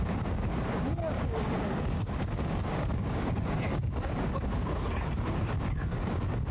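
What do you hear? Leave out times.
Loud, steady low rumble of wind buffeting the microphone and a car driving on the road, heard inside the moving car.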